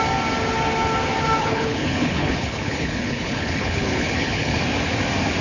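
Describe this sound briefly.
Indian Railways passenger train running at speed, heard from an open coach doorway: a steady rumble of wheels on the rails throughout.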